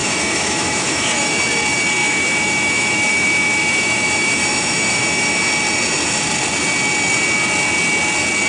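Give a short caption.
Steady in-flight noise of an aircraft's turbine engine heard from inside the cabin.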